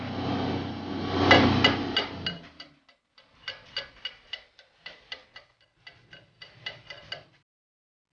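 Chipping hammer tapping the slag off a fresh weld bead on a 19 mm round bar: a run of short, sharp metallic ticks, several a second. The loudest clicks come about one and a half seconds in over a faint hiss, and the tapping stops about a second before the end.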